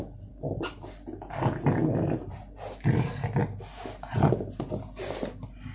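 Pug dog making short, irregular vocal noises in quick bursts while it keeps hold of its toy.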